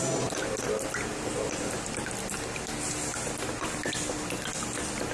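A long-handled spoon stirring wet cold-brew coffee grounds in a paper filter: irregular wet squelching with many small sharp clicks, several a second.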